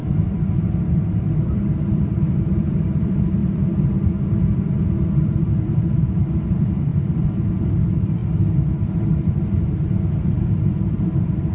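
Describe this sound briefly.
Steady, loud low rumble of a Boeing 777-300ER cabin by the wing on approach with flaps extended: GE90 engine and airflow noise.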